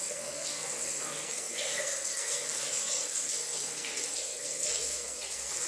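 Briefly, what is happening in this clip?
Shower running: a steady hiss of water spraying and splashing onto the hand and the tiled wall.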